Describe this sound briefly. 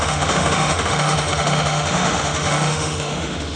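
Small engine running steadily, driving a chaff cutter that chops green fodder, with the chopping machinery's noise over the engine hum.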